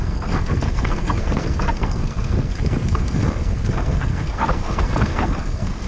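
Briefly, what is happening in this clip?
Wind buffeting the microphone of a mountain bike descending fast on a dirt and rock trail, with a steady low rumble and frequent sharp clicks and knocks as the bike clatters over rough ground.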